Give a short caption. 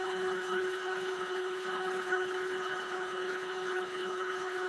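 Handheld heat gun running steadily: a constant fan whir with a steady whine over it.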